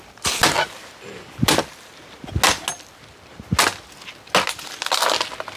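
Dry wooden sticks being snapped by hand for firewood: a run of sharp cracks, about one a second.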